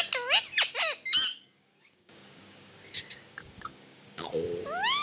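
Pet parakeet calling: a quick run of short, bending, high-pitched calls, then after a short pause a few clicks and one long call that rises and falls near the end.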